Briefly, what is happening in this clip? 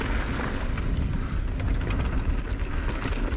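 Wind rushing over the action camera's microphone and knobby tyres running over dirt as a downhill mountain bike (Intense M16) descends a trail, with the bike's frame and chain clattering over bumps all through.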